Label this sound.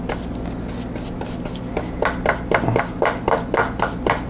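paintbrush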